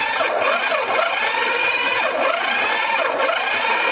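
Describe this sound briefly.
Power tool spinning a large boring bit into a clamped wooden block, cutting a hole. The motor's pitch repeatedly dips and recovers as the bit bites into the wood.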